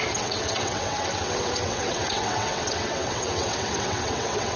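Filled bread chops deep-frying in hot refined oil in a kadhai: a steady sizzle with a few small crackles.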